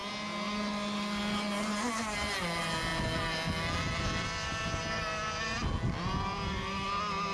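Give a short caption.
Gas-powered RC hydroplane boat's small two-stroke engine running at high revs, its pitch repeatedly dipping and rising again as the boat speeds and turns across the water.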